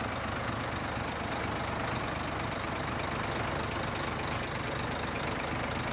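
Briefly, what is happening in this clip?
Scania 124.420 tipper truck's straight-six diesel idling steadily.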